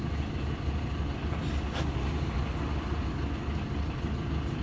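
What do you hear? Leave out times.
City bus running, heard from inside the passenger cabin: a steady low engine drone mixed with road noise.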